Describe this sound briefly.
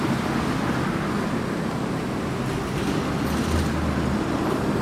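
Street traffic noise: a steady hum of passing vehicles.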